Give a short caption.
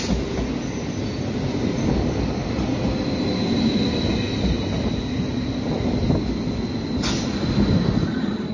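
Vy Class 74 (Stadler FLIRT) electric multiple unit running past along the platform: a steady low rumble of wheels on rail, with a thin high-pitched squeal that comes and goes and a few sharp clicks.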